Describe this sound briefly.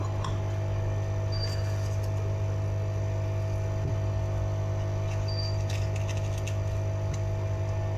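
Steady electrical hum of bench equipment.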